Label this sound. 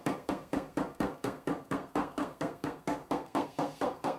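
hammer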